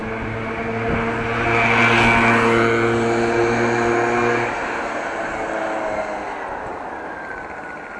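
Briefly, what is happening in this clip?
Wind and riding noise from a moving bicycle.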